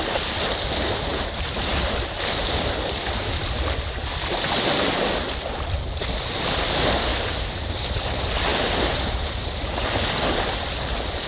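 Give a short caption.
Small lake waves on Saginaw Bay breaking and washing ashore.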